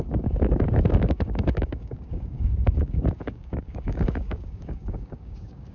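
Gusty wind buffeting the microphone through an open vehicle window: a heavy low rumble with rapid crackling and rising and falling surges.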